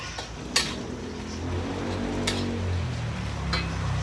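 A metal spatula strikes the side of a wok a few times, three sharp clinks, as food is stirred over a gas burner. A low hum builds up from about halfway through.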